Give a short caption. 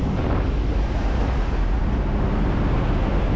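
Jump plane's engine and propeller drone, heard from inside the cabin during the climb to altitude, a steady low hum under a loud rush of noise.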